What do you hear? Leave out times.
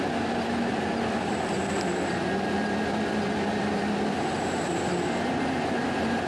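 Diesel engines of a self-propelled modular transporter's power pack units running steadily: a dense mechanical drone whose low tones waver slowly in pitch.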